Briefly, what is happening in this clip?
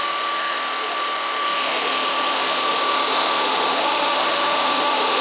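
Matsuviva electric cooling fan running at speed: a steady rush of air with a steady whine from the motor.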